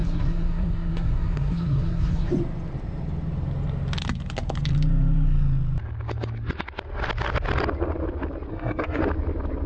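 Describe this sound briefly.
A car tyre rolling over and crushing a plastic toy tank, the plastic cracking and snapping in several bursts, with the car's engine running steadily underneath.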